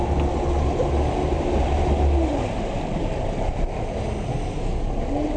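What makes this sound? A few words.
boat engine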